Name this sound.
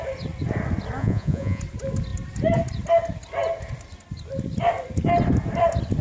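dog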